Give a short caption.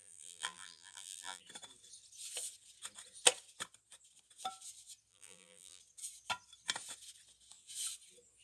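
Metal parts of a small wind turbine's head being handled and fitted together.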